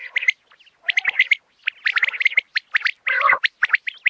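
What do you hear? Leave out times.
Quail calling over and over: short, high, clipped notes in clusters, some in quick runs of three to five notes, with brief pauses between bouts.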